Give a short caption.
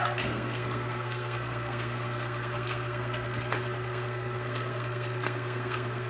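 Close-up eating sounds: chewing raw cabbage and green onion, with short clicks and clinks of a spoon against a ceramic bowl, over a steady low hum.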